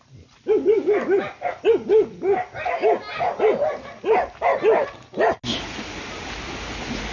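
A dog barking repeatedly, about a dozen quick barks over some five seconds. Then, after an abrupt cut, the steady rush of a rocky forest stream's running water.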